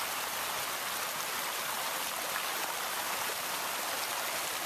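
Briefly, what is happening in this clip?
Muddy floodwater rushing down a stony track, a steady loud rush of churning water.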